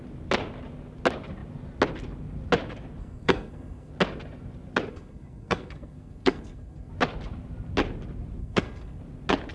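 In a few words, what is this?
marching boots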